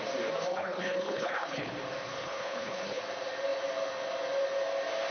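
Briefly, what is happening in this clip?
Steady machinery hum of water-treatment plant equipment, two even tones held throughout, with indistinct voices of people talking over it.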